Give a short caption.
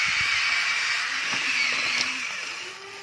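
Electric motors of a Huina remote-control toy excavator whining as the boom, arm and bucket move, the pitch stepping up and down with each movement and cutting out briefly a few times.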